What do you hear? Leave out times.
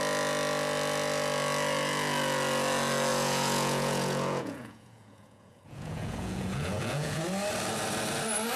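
Car engines revved hard.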